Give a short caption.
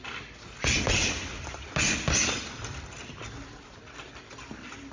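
Boxing gloves punching a hanging heavy bag.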